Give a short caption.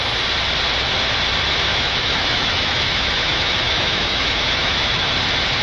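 Steady jet engine roar.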